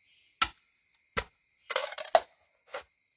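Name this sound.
bamboo chopping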